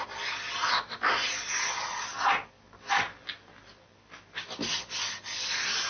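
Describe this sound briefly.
Soft rubbing strokes of a cloth pad over a wooden tabletop as finish is wiped on, coming in short bursts with brief pauses.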